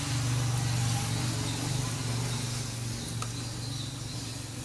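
A steady low drone like an engine idling, slightly louder in the first second or so and then easing off a little.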